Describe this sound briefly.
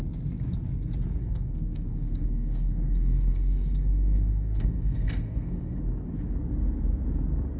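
Car driving on a country road, heard inside the cabin: steady low engine and tyre rumble.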